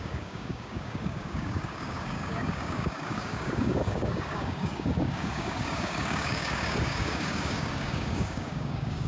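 Volvo lorry driving past close by, engine running and tyres on the road, loudest about three and a half seconds in.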